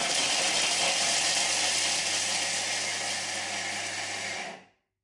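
Thermomix TM6 blades spinning at high speed, grinding chunks of parmesan into grated cheese: a loud, steady whirr that slowly eases as the cheese breaks down, then cuts off suddenly near the end. The machine is stopped once its sound shows that the cheese is finely grated.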